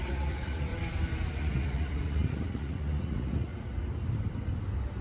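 Electric commuter train running past on the adjacent track, a steady low rumble of wheels on rail. A faint motor whine falls in pitch near the start as the train slows.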